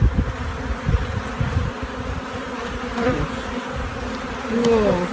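Honeybees buzzing over an open hive: the steady hum of a busy colony, with a louder buzz falling in pitch about four and a half seconds in.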